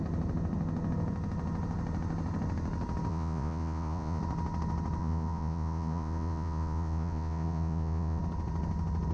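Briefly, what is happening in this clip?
Helicopter in flight, heard from on board: the main rotor's fast, steady chop over the engine noise, unchanging throughout.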